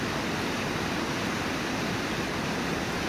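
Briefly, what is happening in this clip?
Brooks Falls rushing steadily, the even roar of the river pouring over the falls.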